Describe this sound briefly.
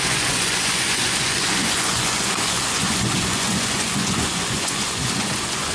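Steady rain hissing down in a thunderstorm, with low thunder rumbling several times.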